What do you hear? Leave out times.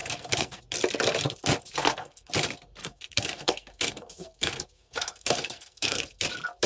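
Plastic toy guns clattering and knocking against each other as they are handled and dropped into a cardboard box: a rapid, irregular run of clicks and knocks.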